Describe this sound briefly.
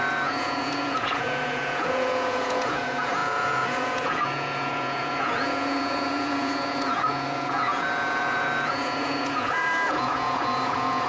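FDM 3D printer running a print: its stepper motors whine in steady tones that jump in pitch as the print head changes moves, over a steady hiss.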